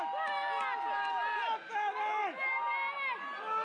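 Spectators shouting over one another, several voices at once. Some of them hold long, loud drawn-out yells through the first couple of seconds, followed by shorter calls.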